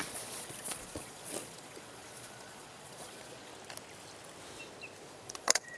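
Footsteps on loose stones over a steady stream-like rush, with a few soft knocks early on, then a sharp cluster of clicks near the end as a trail camera on a tree trunk is handled.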